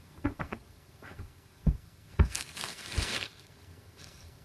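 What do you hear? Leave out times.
Sphynx cat playing with a string toy: scattered soft knocks and thumps from its paws and body moving against the couch and chair.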